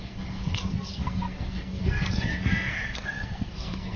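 Farmyard chickens: a rooster crowing for about a second, about two seconds in, among short chirping bird calls, over a low steady hum.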